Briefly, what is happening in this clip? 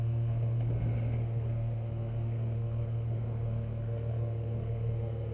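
Jeep engine running with a steady low drone while driving slowly over a rocky dirt off-road trail, easing off briefly a few times, with light clicks and rattles from rocks under the tyres.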